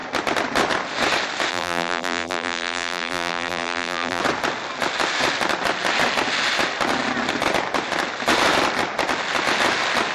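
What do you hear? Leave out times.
Fireworks display: a dense, unbroken run of crackles and bangs as rockets launch and burst.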